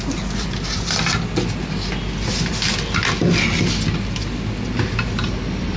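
Plastic Play-Doh toy pieces being handled, a moulding tray and a figure set clicking and knocking against each other and the table, with the loudest knock a little past halfway. A steady low hum runs underneath.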